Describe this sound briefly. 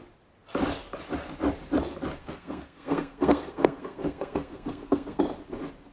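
Rubbing strokes against a wooden baseboard, repeated back and forth in several spells with short pauses between them.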